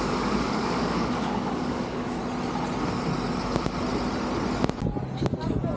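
Steady hum of a heavy diesel truck engine running, over road traffic noise. About four and a half seconds in, the hum breaks off and a few sharp clicks follow.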